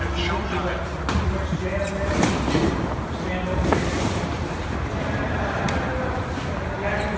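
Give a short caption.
Heavy tarp being pulled and tugged over a load, with rustling and a few dull thumps, against a steady low hum and indistinct voices.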